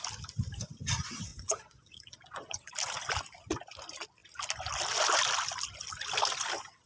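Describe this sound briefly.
Water sloshing and splashing against the hull of a small wooden outrigger boat, in irregular bursts with brief lulls.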